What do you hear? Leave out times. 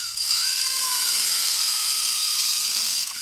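Angle grinder with a thin cut-off disc cutting through a steel circular saw blade: the motor's whine sags in pitch each time the disc bites into the steel and climbs back as it eases off.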